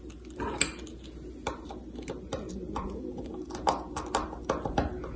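Irregular faint clicks and taps of small thermocouple wire connectors being handled and pushed into the holes of a ceramic terminal block, with a few sharper clicks about three and a half to four and a half seconds in.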